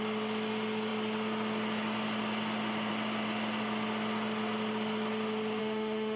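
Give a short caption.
Truck-mount carpet cleaning machine running steadily on its Honda EFI IGX700 twin-cylinder engine, an even drone with a strong steady tone.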